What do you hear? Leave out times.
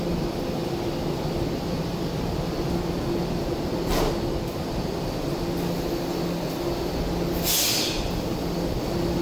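Tokyo Metro 1000 series subway train standing at the platform with its doors open, its equipment humming steadily with a pitched tone that comes and goes.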